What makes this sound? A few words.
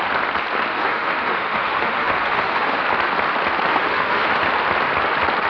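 applause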